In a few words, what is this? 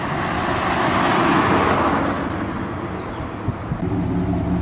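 car engine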